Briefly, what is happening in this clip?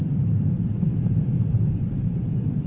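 Automatic car wash air dryer blowers running, a loud, low, steady noise heard through the closed SUV's cabin.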